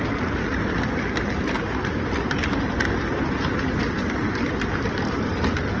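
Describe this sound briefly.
Toy train running past close by.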